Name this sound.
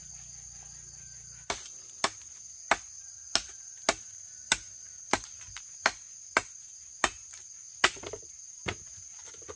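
chopping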